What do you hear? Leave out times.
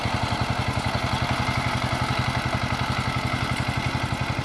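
Kamco power tiller's 12 hp single-cylinder diesel engine running steadily with a regular chug as the tiller puddles a wet paddy field, growing gradually fainter as the machine moves away.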